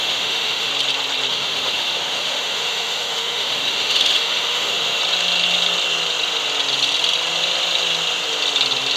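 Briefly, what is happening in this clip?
Diesel engine of a New Holland TM130 tractor groomer running under load while it tows a snow-grooming drag, its pitch rising and falling as the throttle and load change, over a steady high hiss.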